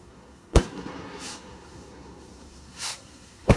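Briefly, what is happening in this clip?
Funke silver firework rockets bursting overhead: around ten sharp bangs at irregular intervals, each trailing off in an echo, with softer hissing whooshes between them.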